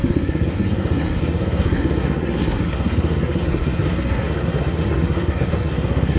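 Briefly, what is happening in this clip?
Portable bandsaw sawmill's engine running steadily under load as the band blade cuts along a frozen ash log.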